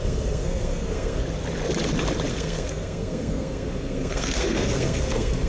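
A small hooked bass splashing at the surface beside the boat as it is reeled in, in two spells, about one and a half seconds in and again near the end, over a steady low rumble.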